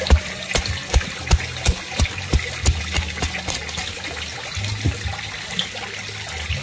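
Water dripping: a run of separate drops, about three a second, growing fainter and dying out around four seconds in, leaving a faint low hum.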